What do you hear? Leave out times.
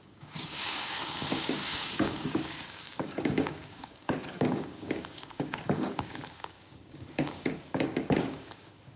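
Curry being stirred in an aluminium pot with a ladle.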